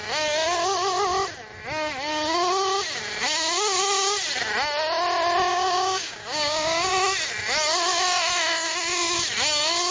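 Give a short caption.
GS Racing Storm Evo nitro RC buggy's 3.5 cc two-stroke glow engine running hard, its high whine rising and falling in pitch as it is revved up and eased off again and again.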